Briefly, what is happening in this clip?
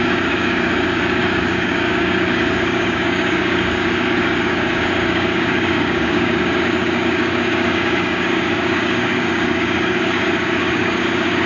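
Diesel train engine idling at a station: a loud, steady hum with a fixed pitch that does not change.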